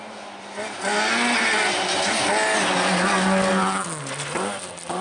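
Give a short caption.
Rally cars driving hard past the microphone one after another on a gravel stage, their engines revving up and dropping in pitch again and again through gear changes.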